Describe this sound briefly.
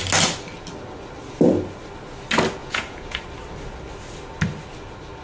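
A few short knocks and scrapes of drafting tools handled on a worktable while a pattern is marked out on paper.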